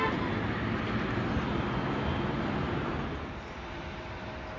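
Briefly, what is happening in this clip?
Jet airliner engine noise.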